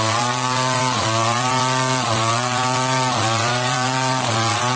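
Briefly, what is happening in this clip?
Large two-stroke chainsaw ripping a plank lengthwise from a squared log.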